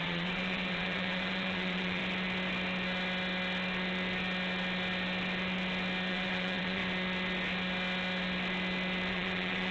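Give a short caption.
Model airplane's motor and propeller running steadily at high throttle, a loud droning buzz with a strong steady pitch.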